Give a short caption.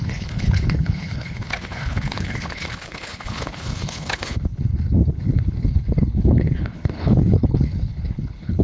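Long-distance (Nordic) skates on clear lake ice: the blades' scraping hiss over a heavy, uneven low rumble as the skaters stride and glide along.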